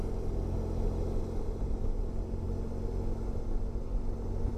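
1994 Honda ST1100's V4 engine running at a steady low cruising speed, heard as an even low drone together with riding noise.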